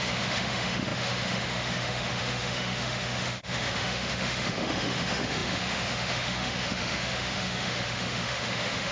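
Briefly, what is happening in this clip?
Belt-driven antique threshing machine running steadily as it threshes wheat: a constant low hum under a broad rushing noise.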